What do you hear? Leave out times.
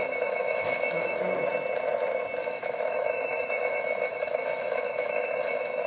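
Hydrogen-fuelled Otto & Langen free-piston atmospheric engine running: a steady mechanical noise from the spinning ratchet and gearing, with a faint high ringing.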